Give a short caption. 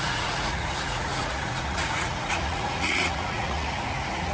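Fire engine's diesel engine running its pump to supply a deck gun, a steady low drone.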